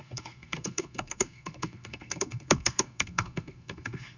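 Computer keyboard typing: a steady run of irregular key clicks, several a second, as a short sentence is typed.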